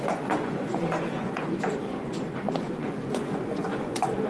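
Backgammon checkers being moved and set down on the board: a series of sharp, irregular clicks over a steady low room hum.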